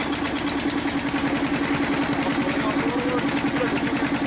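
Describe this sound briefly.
An engine running steadily with a constant hum and fast, even pulsing.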